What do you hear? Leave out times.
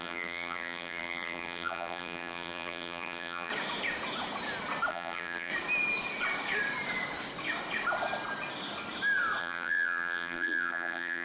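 Birds chirping and calling.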